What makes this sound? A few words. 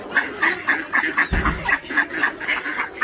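duck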